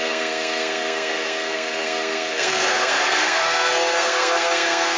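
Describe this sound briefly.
High-pressure washer running steadily while a rotary surface cleaner sprays a metal roof.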